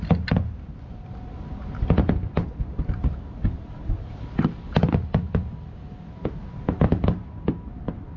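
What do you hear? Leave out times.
Aerial fireworks shells bursting: irregular volleys of sharp bangs and crackling over a continuous low rumble.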